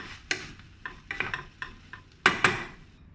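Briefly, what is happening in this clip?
A wooden spatula stirring and scraping shrimp and asparagus in a nonstick frying pan, with irregular scrapes and clicks over a light sizzle.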